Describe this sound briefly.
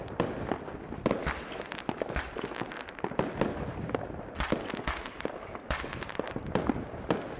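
Aerial fireworks exploding overhead.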